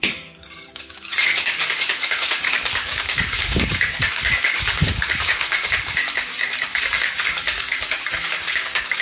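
Ice rattling rapidly and loudly inside a stainless steel cocktail shaker being shaken hard, which chills and mixes vodka and lemon juice. It starts about a second in, after a couple of metal clicks as the shaker is closed.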